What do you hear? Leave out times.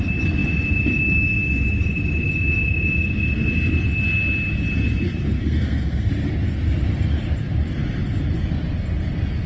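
Mixed freight cars of a CSX manifest train rolling past on the rails with a steady low rumble of wheels on track.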